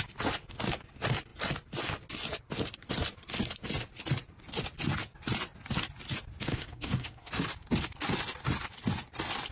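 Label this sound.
items placed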